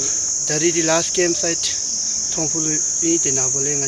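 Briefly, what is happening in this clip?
Insects droning in a forest: one unbroken high-pitched chorus, with a man talking over it.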